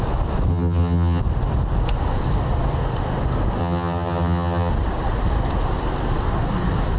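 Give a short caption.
Steady wind and road rumble on a handlebar-mounted camera of a road bike riding in city traffic, with car traffic around it.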